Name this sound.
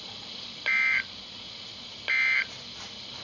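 EAS data tones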